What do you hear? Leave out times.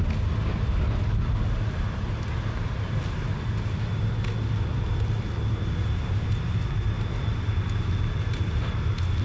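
Outdoor ambience.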